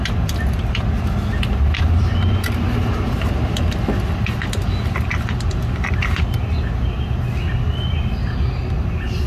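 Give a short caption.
Plastic bottle-top hand pump being worked to push transmission fluid through a tube into a manual gearbox: scattered light plastic clicks and knocks, over a steady low hum in the background.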